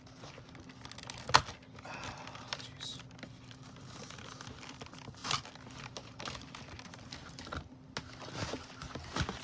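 Clear plastic blister tray being handled and pried at: crinkling with scattered sharp plastic clicks and snaps, the loudest about a second in.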